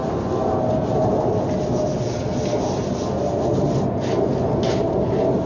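Gloved hand rubbing and pressing wet mortar into the joints between glass blocks, a steady rough rubbing against the glass and mortar.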